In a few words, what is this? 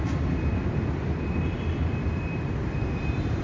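siren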